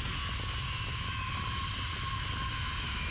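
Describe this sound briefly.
Zipline trolley's pulley wheels running fast along the steel cable with a wavering whine, over heavy wind rumble on the microphone.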